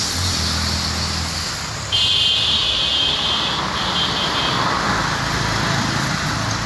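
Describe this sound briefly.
A motor vehicle passing on a nearby road.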